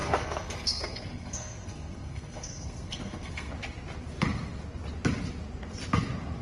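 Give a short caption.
A basketball bouncing on an outdoor hard court during a pickup game, about five irregular bounces.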